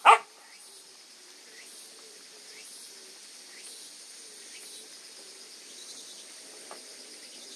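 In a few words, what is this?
puppy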